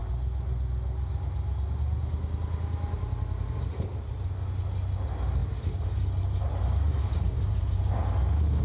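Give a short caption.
Mercedes-AMG GT3 race car's V8 engine idling with a deep, steady rumble.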